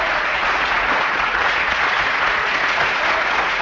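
A crowd of spectators applauding, a steady dense clapping.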